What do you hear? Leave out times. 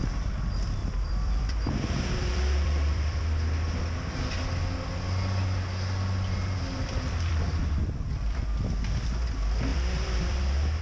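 Volvo L60E wheel loader's diesel engine running and revving up and down as the loader manoeuvres.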